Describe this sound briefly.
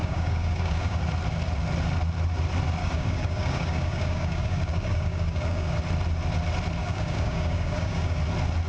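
Kitfox light aircraft's engine and propeller running steadily in flight, a constant low drone with no change in power.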